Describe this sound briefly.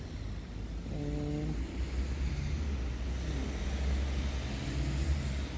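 Low, steady rumble of street traffic.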